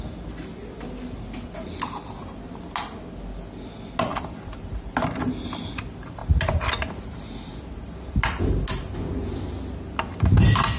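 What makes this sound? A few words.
drill sharpener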